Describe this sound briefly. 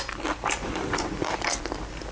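Close-miked crunching and chewing of a crispy fried pastry.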